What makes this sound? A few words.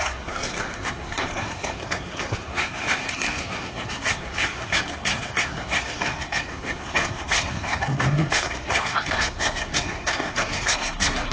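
scratch-art stylus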